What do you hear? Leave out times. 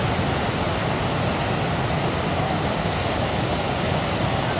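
Ocean waves breaking, a steady rush of surf and white water.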